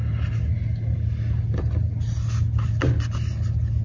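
Hands handling a freshly cut slab of clay on a board, peeling away the trimmed excess and lifting the clay disc: soft rubbing and scraping, with one sharp tap about two and a half seconds in. A steady low hum runs underneath.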